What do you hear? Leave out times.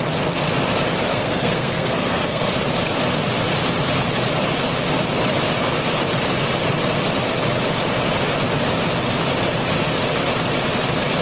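Heavy wind-driven thunderstorm rain beating steadily on a car, heard from inside the cabin as a loud, even rush of noise.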